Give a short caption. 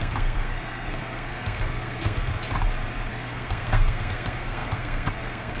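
Computer mouse clicking irregularly in short runs, stepping the on-screen amplitude and phase controls, over a steady low hum.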